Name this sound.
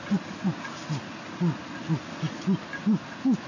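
animal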